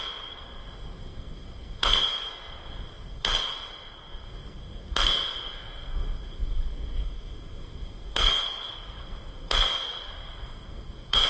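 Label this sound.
pistol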